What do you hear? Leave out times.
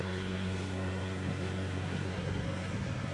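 The diesel engine of a Volvo ECR88 Plus excavator idling steadily, with an even low hum that holds its pitch.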